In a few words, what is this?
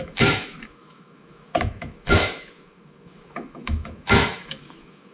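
torque driver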